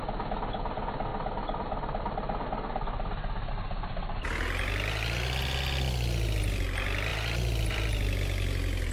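An engine-like motor running steadily. About four seconds in it changes abruptly to a fuller sound whose pitch rises and falls twice.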